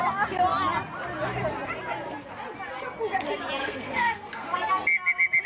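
Chatter of children and adults, with several voices talking over one another. Near the end the sound changes abruptly to a quick run of about five short high-pitched tones.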